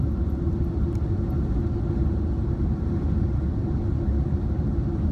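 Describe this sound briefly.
The twin Rolls-Royce RB211 turbofans of a Boeing 767-300, heard from inside the cabin. A whine rises in pitch as the engines spool up to takeoff thrust.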